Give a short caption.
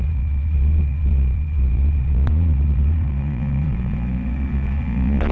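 Honda VTR1000 SP1's 1000 cc V-twin engine under way on track, heard from an onboard camera with wind noise over it. The engine pitch holds fairly steady.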